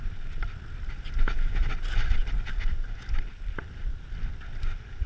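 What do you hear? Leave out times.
Mountain bike rolling over a rough, stony trail: a continuous low rumble and rattle from the tyres and frame, with wind buffeting the microphone and occasional small knocks.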